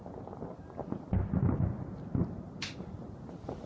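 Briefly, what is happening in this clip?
Aerial fireworks display: a continuous, irregular barrage of dull, muffled bangs from shells bursting, with denser, louder clusters of bangs now and then.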